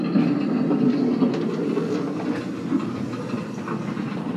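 Steady low rumble of rolling-train sound, a recorded train-in-motion ambience, inside a parked vintage private railroad car.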